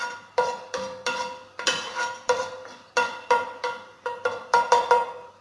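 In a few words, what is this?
spoon in pot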